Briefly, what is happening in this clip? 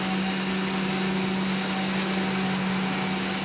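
Electric drive motor of a remote-controlled telescopic car garage running with a steady hum as it moves the canopy sections.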